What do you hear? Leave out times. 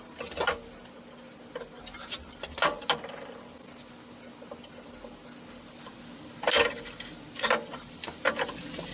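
Wooden boards and metal bar clamps being handled for a glue-up: scattered sharp knocks and clacks as boards are set down and clamps moved, over rubbing and sliding of wood.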